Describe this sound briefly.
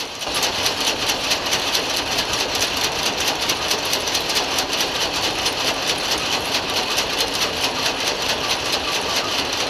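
Grain-terminal conveyor machinery running with a fast, even mechanical clatter.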